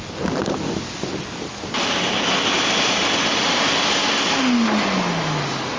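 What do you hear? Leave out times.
A few light knocks.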